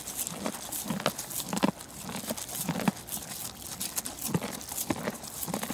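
Pony walking and grazing at close range: irregular soft thuds and crunches, a few a second, from its hooves and mouth on dirt and plants.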